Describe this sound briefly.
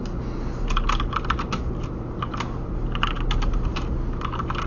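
Computer keyboard typing: quiet keystrokes in several short bursts with pauses between them, over a faint steady low hum.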